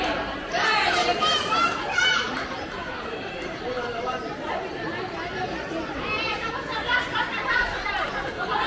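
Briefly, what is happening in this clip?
Several people talking at once in overlapping chatter.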